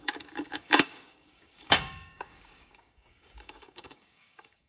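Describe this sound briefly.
Scattered metallic clinks, taps and rattles as the gauge wheel, its mounting bolt and shims are handled off and back onto a John Deere drill's disc opener.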